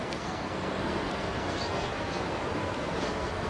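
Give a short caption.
Steady harbourside city ambience: a dense, even rumble of wind and distant traffic, with a few faint high bird chirps scattered through.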